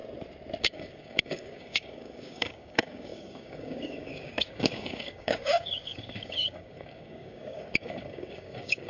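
Skateboard wheels rolling on asphalt with a steady low rumble, broken by repeated sharp clacks of the deck and trucks from pops and landings. Around the middle, a rougher scrape comes as the board grinds along a concrete curb ledge.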